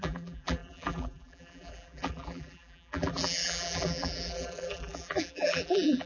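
Light clicks and taps of plastic doll toys being handled. About three seconds in comes a hissing whoosh, lasting a second or two, as a doll is dropped into a toy plastic pool, followed by a few more plastic knocks.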